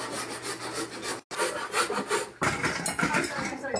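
Hand-cranked ice shaver shaving a block of ice, a rhythmic rasping scrape with each turn of the crank. The sound drops out for a moment about a second in.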